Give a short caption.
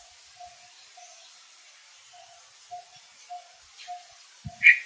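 Animal calls.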